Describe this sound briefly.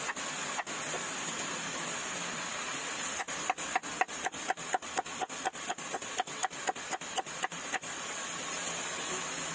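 Meat being chopped with a knife.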